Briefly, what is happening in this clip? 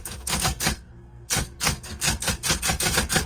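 Brother Correct-O-Ball XL1 electric typewriter being typed on: fast runs of keystrokes, broken by a pause with a few single strikes before the typing picks up again. The machine's motor hums steadily under and between the strokes.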